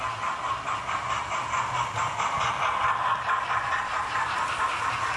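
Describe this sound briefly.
Model railway trains running on the layout.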